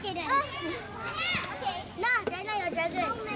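Children's voices: several kids talking and calling out over one another in high-pitched, lively chatter.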